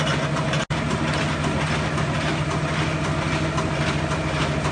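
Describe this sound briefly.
Paper carton erecting machine running: a steady motor hum under rapid, even mechanical clatter.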